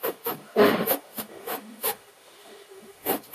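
Graphite pencil scratching on drawing paper in short, quick strokes, about four a second, refining the outline of a drawn sphere. One longer stroke comes about half a second in, and after a pause of about a second the strokes resume.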